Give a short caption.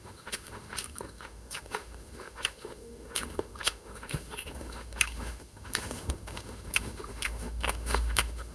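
Close-miked chewing of mutton curry and rice eaten by hand: wet mouth clicks and crunchy bites, irregular and continuous.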